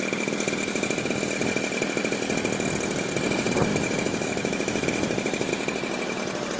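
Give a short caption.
Electric RC model airplane's E-flite Power 60 motor and propeller running in flight: a steady drone with a constant high whine, swelling a little and easing off again.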